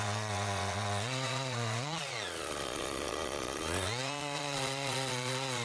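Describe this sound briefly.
Two-stroke gas chainsaw cutting through a log under load, its pitch wavering.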